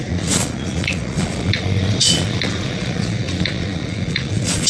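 Light clicks of typing on a smartphone's on-screen keyboard: about ten irregular taps, roughly one every half second, over a low steady background noise.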